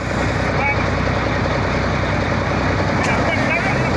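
Cummins M11 inline-six diesel engine of a semi-truck running steadily, a loud, even rumble with no revving.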